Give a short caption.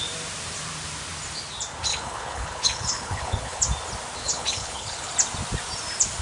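Small birds chirping, with scattered short high calls and a few falling whistled notes, over a steady outdoor hiss.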